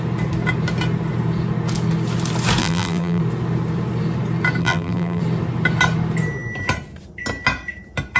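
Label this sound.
microwave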